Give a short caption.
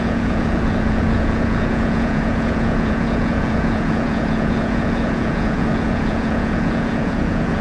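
A large diesel engine running at a steady speed with an even drone.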